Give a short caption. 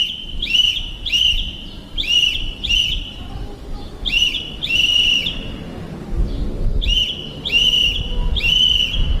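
Pea whistle blown in Morse code: many short and longer trilling blasts in groups with brief pauses between, spelling out a message letter by letter.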